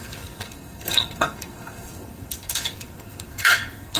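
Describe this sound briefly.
Irregular sharp metal clinks and knocks from a camshaft being worked out of a Ford 5.0L engine block with torn-up cam bearings.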